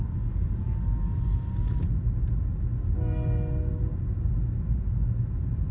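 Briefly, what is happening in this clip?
Freight train horn blowing three blasts, a long one, a short one.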